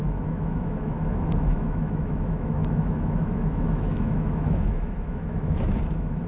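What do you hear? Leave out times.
Car driving along a road: a steady drone of engine and road noise, with a handful of faint ticks and knocks scattered through it.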